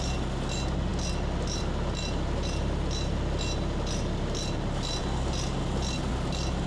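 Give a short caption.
John Deere tractor engine running steadily under load while pulling a forage wagon picking up grass for silage.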